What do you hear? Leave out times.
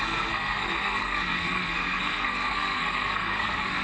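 Dirt late model race car's V8 engine at racing speed, heard from inside the cockpit. Its revs rise and fall repeatedly over a constant rush of wind and track noise.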